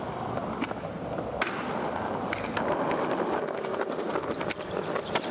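Skateboard wheels rolling over hard ground, with several sharp clacks of the board striking the ground.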